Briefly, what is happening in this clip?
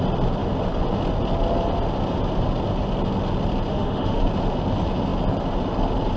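Nissan 370Z's 3.7-litre V6 engine running at speed on a race track, heard from inside the cabin.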